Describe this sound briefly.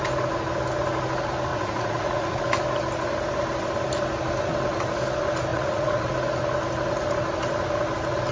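Steady hum with several fixed pitches throughout, with scattered light clicks and a faint jangle of a small metal keyring and a plastic remote control being handled.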